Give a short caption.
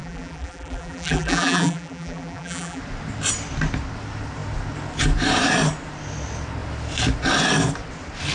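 Kitchen knife trimming okra pods on a bamboo cutting board.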